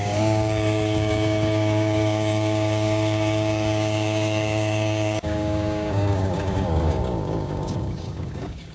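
Sican 3.6 HP 52cc two-stroke outboard motor running steadily at speed, its pitch stepping up slightly about half a second in. After a cut about five seconds in, an engine keeps running with an unsteady, wavering pitch.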